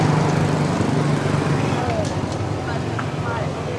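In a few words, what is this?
engine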